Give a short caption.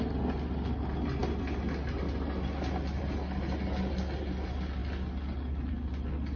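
Model train running along the layout's track: a steady low rumble of the locomotive and wheels on the rails, with scattered light clicks.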